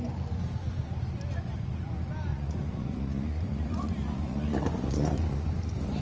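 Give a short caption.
Motorcycle engines running with a steady low rumble and voices around them.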